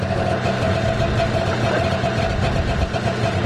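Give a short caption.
Gas-powered ice auger engine running at a steady idle.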